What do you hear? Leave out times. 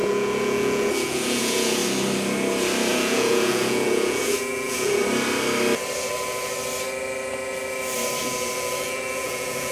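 Dental polishing lathe running with a steady motor hum while a rag wheel polishes a flexible nylon partial denture with pumice.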